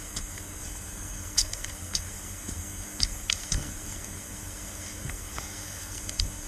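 Scattered faint, sharp clicks of a thin metal tweezer tip picking and catching at the bottom edge of an iPhone's frame, where the stripped bottom screws hold the screen, over a low steady hum. The clicks come irregularly, a few at a time, bunched around the middle and once more near the end.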